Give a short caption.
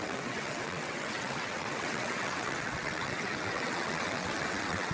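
Ocean surf breaking and washing in over a rocky reef.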